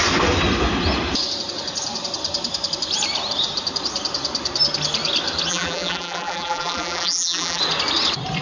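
Small birds chirping, with one louder sweeping call about seven seconds in, over a rapid, even high-pitched ticking. The low rumble of a train at the start stops abruptly about a second in.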